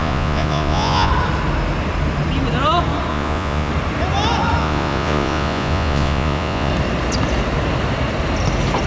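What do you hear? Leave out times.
A few short, rising shouts from footballers on the pitch.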